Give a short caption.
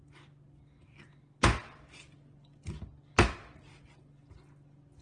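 Kitchen knife chopping raw chicken into pieces on a plastic cutting board: irregular sharp knocks of the blade striking the board, with about six much harder chops standing out.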